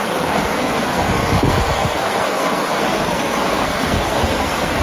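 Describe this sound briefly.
Shallow rocky river rushing steadily over cobbles in a small riffle.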